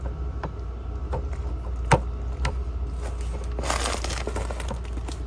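Handling noise from a pole saw's plastic-and-metal cutting head being turned in the hands: scattered light clicks and taps, one sharper click about two seconds in, and a brief rustle around four seconds in.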